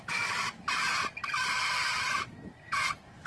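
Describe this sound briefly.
Toyota Land Cruiser crawling over boulders.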